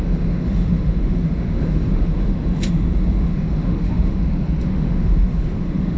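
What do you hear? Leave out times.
Cabin noise of an Airbus A320-214 taxiing after landing: its CFM56 engines run steadily at idle thrust, heard from a window seat over the wing as a constant low rumble and hum.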